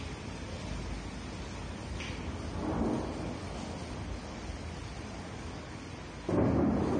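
Steady rain with thunder: a brief rumble about three seconds in, then a sudden, louder roll of thunder near the end.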